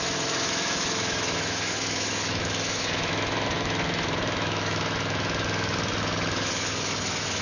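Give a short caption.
Motorized outrigger boat's engine running steadily under load while towing another boat.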